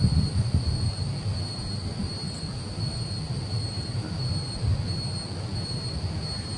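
Insects droning in one steady, unbroken high tone, over an uneven low rumble on the microphone.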